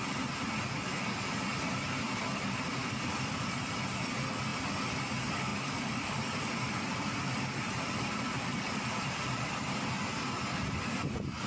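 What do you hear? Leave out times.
Steady mechanical drone of running machinery: an even rushing noise over a low hum.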